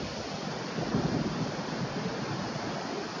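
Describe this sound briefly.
Steady rushing noise of flowing water.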